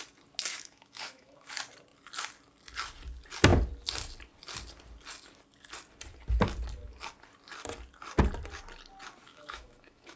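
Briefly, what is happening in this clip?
Crunching and chewing of raw Korean green onion (daepa).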